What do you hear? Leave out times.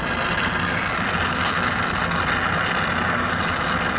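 Jeweller's soldering torch flame hissing steadily as it heats sterling silver to flow the solder at a joint.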